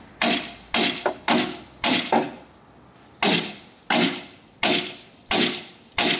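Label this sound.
hammer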